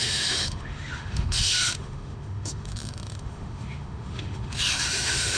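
Spinning reel being cranked to bring in a hooked fish, its gearing whirring in three short bursts: at the start, around one and a half seconds in and around four and a half seconds in.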